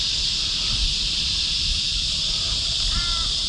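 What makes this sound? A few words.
crow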